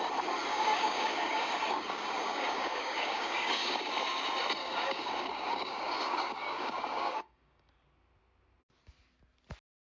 Sound effects > Human sounds and actions
walking on the beach.